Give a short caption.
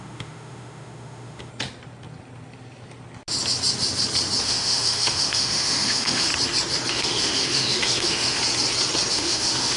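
HO-scale model train running on its track: a steady high-pitched buzzing whine from the locomotive's motor, with a fast fine clicking of the wheels.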